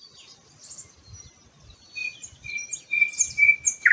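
Several wild songbirds singing and chirping, with short high notes and a held whistle. About four seconds in, one bird starts a loud, rapid trill of evenly repeated notes.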